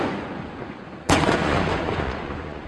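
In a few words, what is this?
fireworks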